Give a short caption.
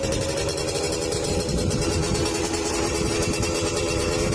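Dirt bike engine running loudly at steady revs, with a rapid, even firing pulse.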